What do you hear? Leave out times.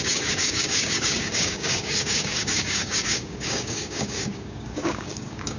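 Hand scrub brush scrubbing back and forth over a vinyl golf cart seat, working cleaner into the stains.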